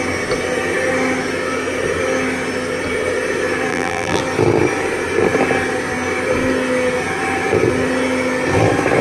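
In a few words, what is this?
hand mixer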